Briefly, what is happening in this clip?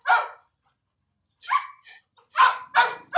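A dog barking during rough play-fighting with another dog.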